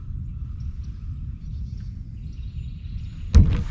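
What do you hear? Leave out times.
Knocks from handling a plastic tackle box on a boat deck.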